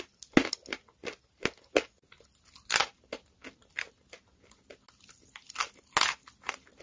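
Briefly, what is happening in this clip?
Close-up bites and crunching chews of dry, brittle chalk chunks: an irregular run of sharp cracks and crunches, with louder snaps where a piece is bitten off.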